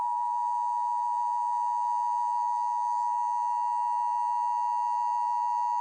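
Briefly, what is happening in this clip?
NOAA Weather Radio warning alarm tone.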